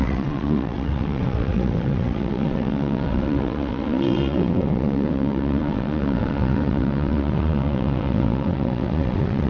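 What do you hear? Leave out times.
Street ambience from a walking camera: wind buffeting the microphone with a steady low rumble, and road traffic passing alongside.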